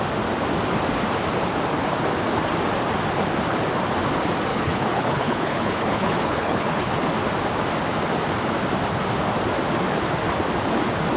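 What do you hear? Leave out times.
A creek's rushing water, a steady even rush with no breaks.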